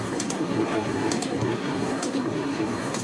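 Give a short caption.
Metal shaper running, its ram stroking back and forth as the tool cuts across a metal block.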